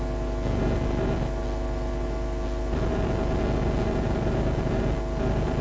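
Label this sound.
electrical hum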